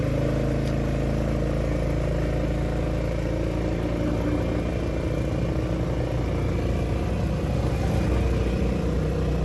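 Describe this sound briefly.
Motorcycle engine idling.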